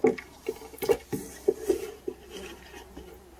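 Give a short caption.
Fingers sifting through dry sphagnum moss in a plastic deli cup.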